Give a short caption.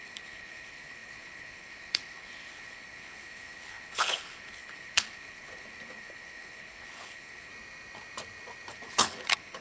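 Plastic Lego Bionicle pieces clicking and snapping as they are handled and pressed together onto the figure: scattered sharp clicks, some in quick clusters, over a faint steady high whine.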